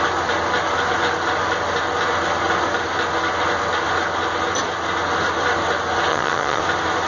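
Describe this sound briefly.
Circular sawmill running: the engine powering it runs steadily while the big head saw blade spins without cutting.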